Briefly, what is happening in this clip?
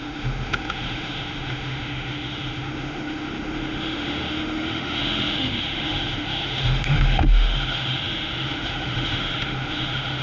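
Single-cylinder dual-sport motorcycle engine running steadily under way, with wind noise over it, heard from the bike itself.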